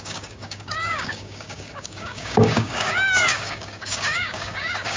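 Tiny kitten mewing: several short, high calls, each rising and falling in pitch, with a sharp knock about halfway through.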